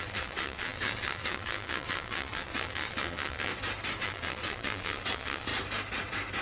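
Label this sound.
steam engine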